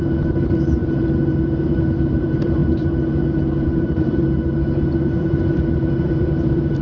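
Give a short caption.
Cabin sound of a Boeing 737-800 taxiing, its CFM56-7B engines at idle: a steady hum with several constant tones over a low rumble from the airframe and wheels.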